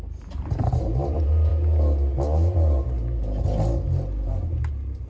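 Honda Civic Si engine idling, then revved up about half a second in and held for roughly four seconds before dropping back toward idle.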